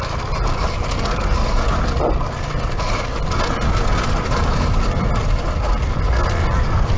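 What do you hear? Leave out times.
Riding an Alta Redshift MXR electric dirt bike off-road: heavy wind buffeting and rumble on the rider's camera microphone.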